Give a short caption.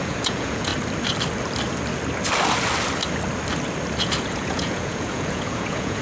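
Steady outdoor hiss of water and wind with scattered small clicks.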